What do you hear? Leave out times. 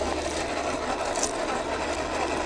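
Small electric motor and gearbox of a 1/12-scale MN128 RC Jeep whirring steadily as it crawls over dirt and rock.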